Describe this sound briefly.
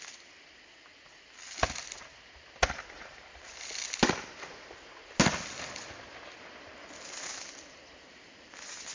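Fireworks going off: about a dozen sharp bangs.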